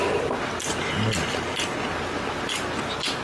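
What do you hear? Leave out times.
Close-miked mouth sounds of eating and drinking: wet clicks and smacks of chewing.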